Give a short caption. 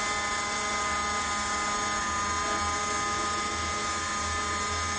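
CNC router spindle running with a steady high whine as its bit mills a relief into a foam block.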